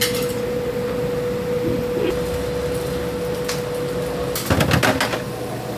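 Breakfast-shop kitchen sounds: a steady hum with a few light clicks, then a short run of sharp clattering knocks about four and a half seconds in.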